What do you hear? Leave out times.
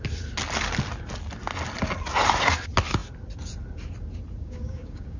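Hands handling cardboard board books: pages and covers flapping and tapping as the books are turned over and shuffled together, with rustling of packing paper and plastic wrap.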